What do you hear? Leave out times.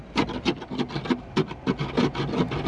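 Ice scraper scraping frost off a car windscreen, heard from inside the car.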